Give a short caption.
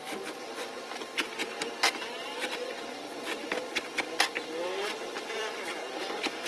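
Scattered sharp clicks and taps as dividers are handled and fitted into a plastic hard case, over a faint steady background hum.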